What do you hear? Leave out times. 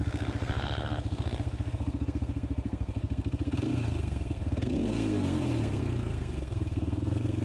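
Four-wheeler (ATV) engine idling steadily.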